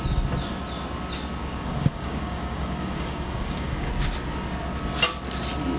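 A steady low mechanical hum and rumble, with a couple of sharp metal clicks as the stainless brew kettle's valve and lid are handled.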